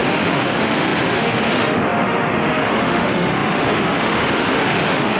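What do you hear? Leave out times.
The Iguazu Falls pouring over their brink at close range: a dense, steady rushing of falling water.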